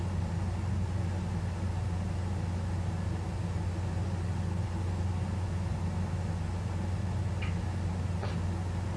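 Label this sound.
electrical hum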